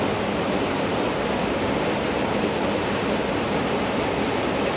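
Steady, loud rushing noise inside a military transport aircraft's cabin in flight: engine and airflow noise, with no distinct events.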